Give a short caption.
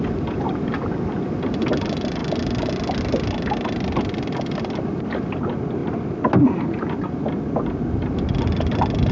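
Steady low rumble and hiss of a small fishing boat on open water, with occasional light knocks and clicks scattered through.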